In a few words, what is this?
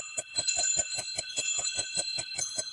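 sound effect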